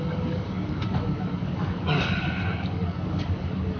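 A plastic bag crinkles once, briefly, about two seconds in, as hands handle it over a cooking pot. Under it runs a steady low rumble.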